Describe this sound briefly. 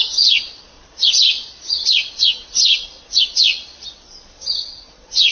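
Small birds chirping in quick runs of high notes.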